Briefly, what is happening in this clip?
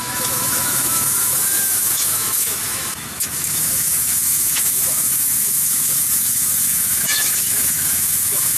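Vegetables sizzling in a wok over a gas burner as they are stir-fried, with occasional clanks of the ladle on the pan.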